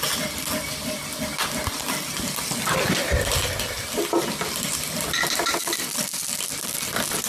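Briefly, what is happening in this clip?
Light clicks and knocks.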